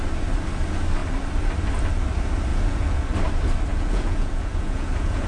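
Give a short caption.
Cab of a UTTZ-6241.01 (MAZ-203T) trolleybus under way: a steady low rumble of the running gear and road with faint steady tones of the electric drive, and a handful of sharp clicks and rattles.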